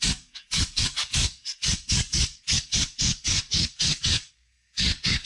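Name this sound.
air blow gun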